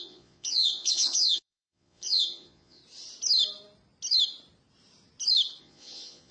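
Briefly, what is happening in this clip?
Young white-eyes calling for their parents.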